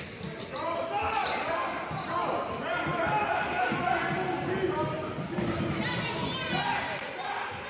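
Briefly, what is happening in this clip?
A basketball game in an echoing gym: a ball bouncing on the hardwood court under the shouts and chatter of players and spectators.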